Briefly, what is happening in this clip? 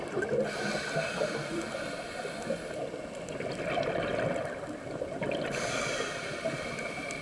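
Scuba breathing underwater.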